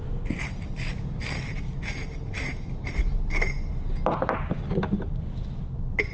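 Metal parts of a Harley-Davidson WLA seat post being handled: the steel post tube and its long rod give light scraping and tapping, then two sharp metal clicks about four seconds in. Ringing metal clinks follow near the end.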